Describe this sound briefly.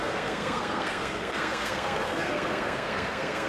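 Indistinct voices of coaches and spectators calling out, echoing in a large sports hall.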